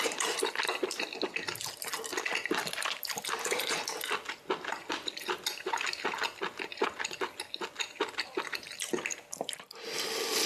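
Close-miked eating of spicy instant noodles in broth: wet slurping of noodles and soup with utensils clicking against the bowl, and a longer continuous slurp near the end.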